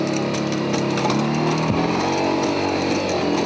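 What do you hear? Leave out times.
Boston Dynamics LS3 walking robot's onboard engine and hydraulic power unit running in a loud, steady drone, its pitch rising and falling as it works.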